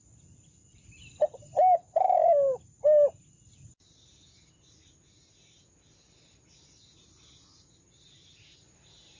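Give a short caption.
Spotted dove cooing close by.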